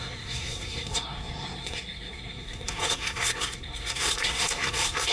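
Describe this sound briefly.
Snail preparation by hand.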